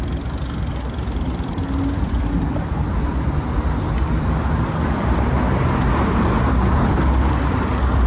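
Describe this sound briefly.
City street traffic and road noise heard from a moving bicycle on wet streets.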